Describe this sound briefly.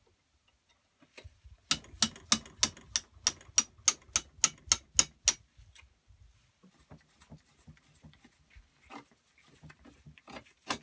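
Hammer and hand tools on a rusty cast-iron Record No. 5 bench vice being dismantled, making sharp metal taps and clinks.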